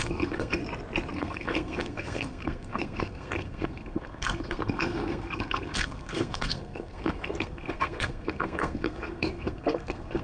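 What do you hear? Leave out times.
Close-miked eating: biting into and chewing grilled sausage.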